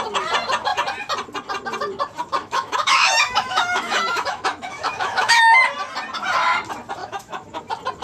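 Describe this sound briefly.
Golden Sebright bantam chickens clucking and calling without pause.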